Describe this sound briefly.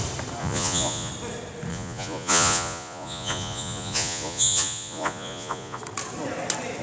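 Court shoes repeatedly squeaking and thudding on a wooden hall floor as a badminton player runs fast footwork drills, in quick uneven steps.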